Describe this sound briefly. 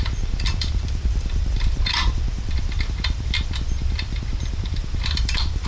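Scattered light metallic clicks and clinks of a gun-rack baton lock's steel cam and spring being worked by hand from the back.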